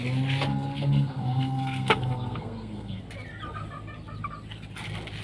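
Chicken clucking in a series of low, drawn-out calls over the first half, with a sharp click about one and a half seconds in.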